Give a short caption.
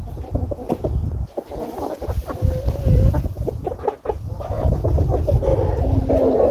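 A flock of chickens clucking as they forage, many short overlapping calls throughout.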